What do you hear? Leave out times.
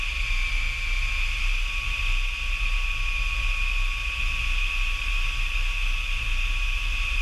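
North American F-100 Super Sabre's J57 turbojet running steadily, a high whine over a low rumble.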